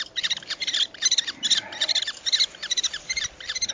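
Common kestrels calling: a rapid, unbroken series of sharp, high-pitched repeated notes, several a second.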